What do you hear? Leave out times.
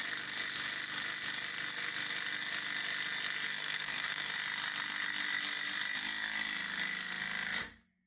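Bosch GDR 10.8 V-EC brushless cordless impact driver hammering long wood screws into a timber beam.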